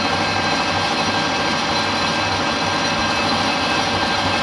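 Metal lathe running a cutting pass on aluminium bar stock: a steady machine hum with a few thin, constant whining tones over it.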